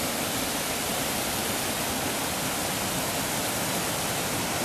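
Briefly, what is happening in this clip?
Mountain stream rushing over rocks in small cascades.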